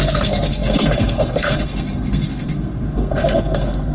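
Light clicks and rattling of the ignition key and keyring being turned in a Suzuki Carry Futura's ignition switch, with the sharpest click about a second in. The ignition is switched on, but the engine is not running.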